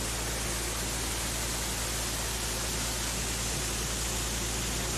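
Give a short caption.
Gleaner combine running and unloading: a steady engine hum under the hiss of grain pouring from the unloading auger into a pit.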